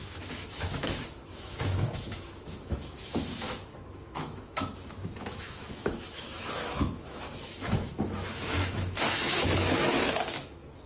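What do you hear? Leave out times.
A cardboard shipping box and its packing being handled while unpacking: irregular knocks, clicks and rubbing scrapes.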